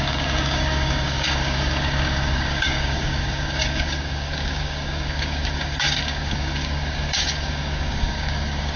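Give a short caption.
Stand-on compact tracked loader's engine running steadily with a low hum as the machine drives over grass.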